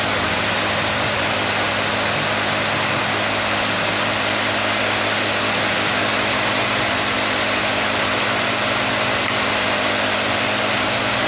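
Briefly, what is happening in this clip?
Spindle moulder running with a steady hum.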